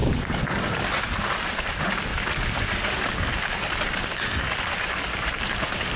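Mountain bike rolling over a rocky trail, with the tyres and frame rattling over stones in many quick clicks and knocks. A steady low rumble of wind buffets the camera microphone the whole time.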